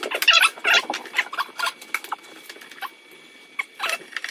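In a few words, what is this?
plastic parts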